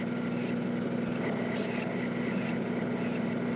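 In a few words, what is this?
engine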